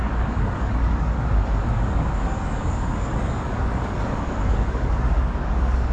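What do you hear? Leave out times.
Steady city street noise: a low rumble of distant traffic, with no distinct events standing out.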